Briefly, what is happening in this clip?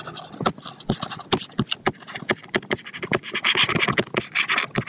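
Stylus tapping and scratching on a tablet screen during handwriting.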